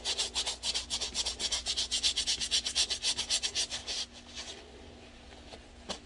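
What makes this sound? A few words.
tissue rubbing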